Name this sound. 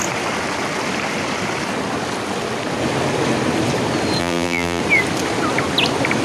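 stream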